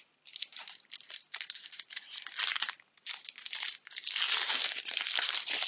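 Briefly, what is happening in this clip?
Disney Lorcana booster pack's foil wrapper crinkling and tearing as the pack is opened.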